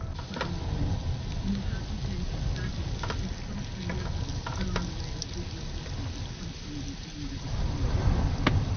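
A potato scone frying in a pan on a gas hob, with a steady sizzle. Metal utensils click sharply against the pan a few times while the scone is turned over and handled.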